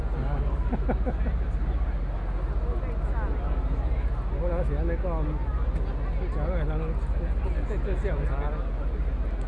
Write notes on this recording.
Walking through the site in protest, People cheering, Nearby streets are packed with all the people participating in the protest, The number of people participating in protests over Half a million, Binaural recordings, Sony PCM D100 + Soundman OKM II